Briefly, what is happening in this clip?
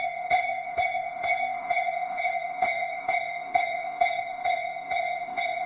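Japanese level-crossing warning bell ringing in a steady, regular beat as a JR KiHa 66/67 diesel railcar approaches.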